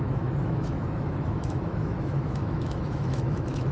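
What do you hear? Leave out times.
Airliner cabin noise in flight: a steady, loud engine and air drone with a low hum.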